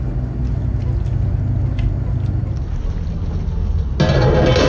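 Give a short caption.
A wooden spoon stirring chicken curry in a large metal pot as it cooks, the food sizzling and bubbling.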